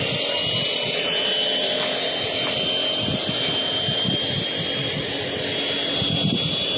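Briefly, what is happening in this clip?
Steady outdoor background noise with a faint high whine that rises slowly.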